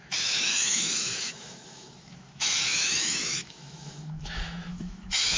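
Aerosol spray paint can (Rust-Oleum gloss) hissing in three separate passes of about a second each, with short pauses between.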